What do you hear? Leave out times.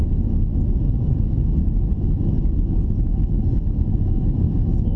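Airliner cabin noise while the plane rolls along the ground after landing: a steady low rumble of engines and wheels.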